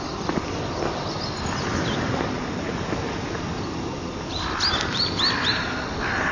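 Birds calling over a steady outdoor hiss: about four and a half seconds in, a quick run of short, high, falling chirps, with hoarse calls starting alongside and repeating.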